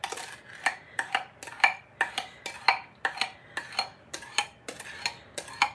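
A spoon knocking and scraping against a mixing bowl in quick repeated strokes, about three a second, as the dry flour mixture is stirred into sugar-cookie dough.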